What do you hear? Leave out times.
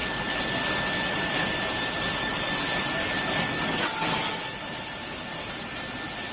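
Steady, loud machinery noise from a hot-rolling line for round steel bar fed by an induction furnace.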